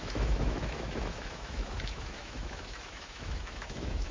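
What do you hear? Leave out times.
Heavy rain falling steadily.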